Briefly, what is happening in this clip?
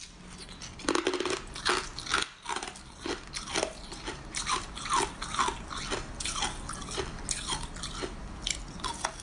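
Clear ice being bitten and chewed: a dense run of sharp cracks and crunches as the ice breaks between the teeth.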